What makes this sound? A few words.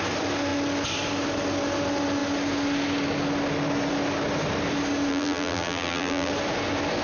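machinery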